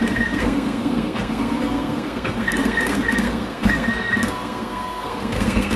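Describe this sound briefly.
Desktop 3D printer running a print: its stepper motors whine in short tones that start, stop and change pitch as the print head moves, over a steady hum.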